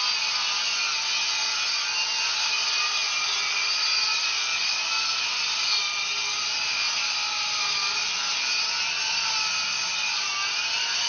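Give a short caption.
Makita HS009G 40V 235 mm cordless circular saw ripping lengthwise through 45 mm pine at full cutting depth: a steady motor whine over the hiss of the blade in the wood, its pitch wavering slightly as the load changes.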